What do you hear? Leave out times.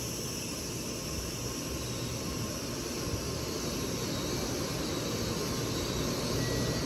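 Tokaido-Sanyo Shinkansen train pulling into the platform and slowing toward a stop: a steady rushing rumble of the passing cars with a high-pitched whine over it.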